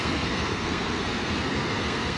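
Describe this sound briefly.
Kegon Falls, a tall plunge waterfall, with falling water rushing in a steady, unbroken noise.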